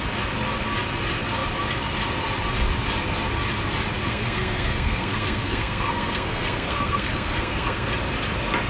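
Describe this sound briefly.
Vina Roaster coffee roaster running mid-roast: a steady rushing noise from the rotating drum and blower, with a fine rattle of beans tumbling inside.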